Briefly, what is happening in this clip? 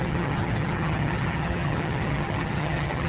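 Motor vehicle running steadily, its engine drone mixed with road noise.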